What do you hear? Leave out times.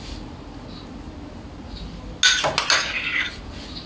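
A metal utensil clinking against a small bowl and a baking tray as butter is spread on rolled-out dough sheets.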